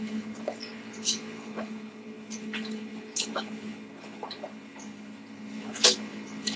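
A steady low hum with small metallic ticks and clicks scattered through it while a brass lamp part is torch-soldered; one louder click comes about five and a half seconds in.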